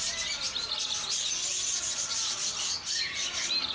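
Small birds chirping continuously: a dense run of short, high-pitched chirps and little rising tweets.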